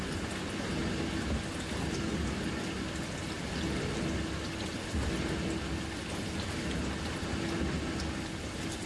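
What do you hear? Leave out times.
Dishwasher running: water spraying and splashing inside the tub, steady throughout, over a low rumble and a constant hum, with faint scattered ticks.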